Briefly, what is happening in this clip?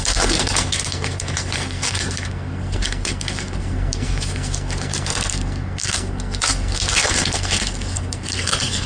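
Trading-card pack wrappers crinkling and tearing as packs are opened and the cards handled, giving irregular rustles and sharp crackles over a low steady hum.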